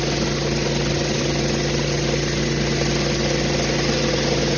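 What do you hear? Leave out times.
Pressure washer running steadily, with the hiss of water jets from a rotary surface cleaner being pushed over a rubber wet pour surface.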